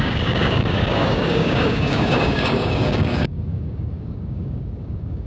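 Airliner engines at takeoff, loud and steady, with high whining tones that slowly fall in pitch as the plane moves away. The sound cuts off abruptly a little over halfway through, leaving low wind rumble on the microphone.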